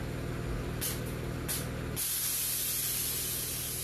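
Air Lift 3P air suspension dumping air as the car airs out: two short hisses, then a long hiss starting about one and a half seconds in that slowly fades as the bags deflate and the car drops. A steady low hum runs underneath.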